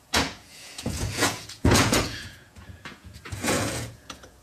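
Irregular clunks and scrapes of metal parts being handled, several in a row with the loudest about two seconds in.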